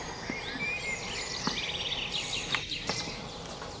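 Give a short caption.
Many small birds chirping and calling over one another above a steady background hiss, like a woodland ambience, with a few sharp clicks.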